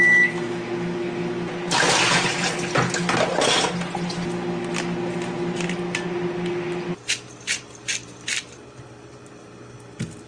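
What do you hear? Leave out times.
Kitchen preparation sounds.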